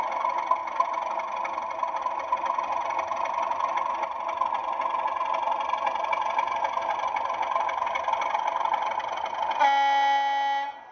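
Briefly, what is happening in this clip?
Diesel engine sound of a Bachmann Class 37 model locomotive running steadily.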